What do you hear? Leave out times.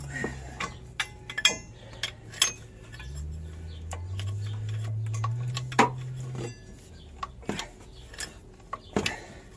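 Bottle jack in a homemade ball joint press frame being pumped against a ball joint: irregular metallic clinks and taps from the jack handle and steel frame.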